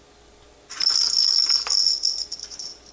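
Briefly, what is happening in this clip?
Ball rolling and rattling around the plastic track of a cat's circular track toy as a cat bats it.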